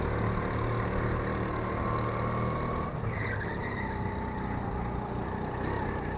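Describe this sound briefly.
Go-kart engine running hard, its pitch rising and falling again and again as it speeds up and slows.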